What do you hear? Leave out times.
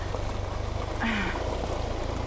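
Single-cylinder engine of a KTM 390 Adventure motorcycle running steadily on a rocky downhill dirt track, with wind and riding noise over it.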